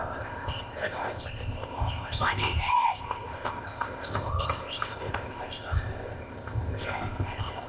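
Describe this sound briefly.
A basketball bouncing on a hardwood gym floor during play, amid the voices of spectators and players, echoing in a large gym.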